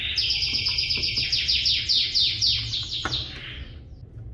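A bird singing a rapid series of repeated high chirps, about six a second. The chirps grow louder and stop a little after three seconds in.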